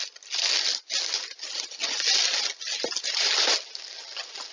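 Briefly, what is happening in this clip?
Plastic mailer bag crinkling and rustling in irregular bursts as it is handled and a box is pulled out of it.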